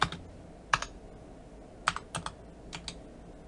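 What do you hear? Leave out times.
Typing on a computer keyboard.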